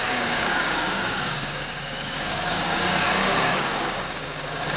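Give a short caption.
Urban street traffic.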